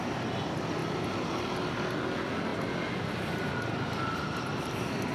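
Steady road traffic noise from cars passing on the road alongside.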